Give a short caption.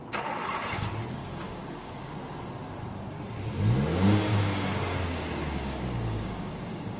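Hyundai Kona 1.6L turbo four-cylinder idling through an aFe Takeda 304 stainless steel axle-back exhaust with muffler.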